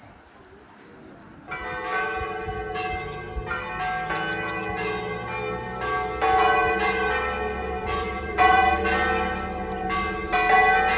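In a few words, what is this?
church bell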